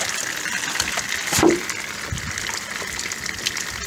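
Water running and trickling out of bullet-holed plastic gallon jugs. About one and a half seconds in, a single sharp knock of a hand against a jug stands out.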